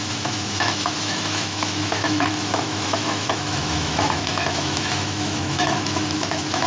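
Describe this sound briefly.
Eggs sizzling in hot oil in a nonstick wok while a spatula scrapes and taps against the pan over and over, chopping and stirring them into scrambled pieces.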